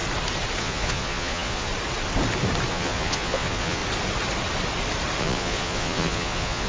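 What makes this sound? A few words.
thunderstorm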